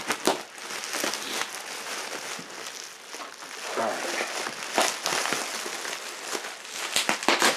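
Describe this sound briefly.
Plastic packaging wrap being pulled off and handled.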